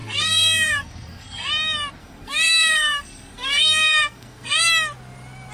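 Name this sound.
cat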